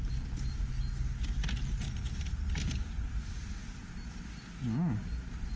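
Outdoor ambience with a steady low rumble on the microphone and a sharp click about two and a half seconds in. About four and a half seconds in comes a short hummed voice sound that rises and falls in pitch.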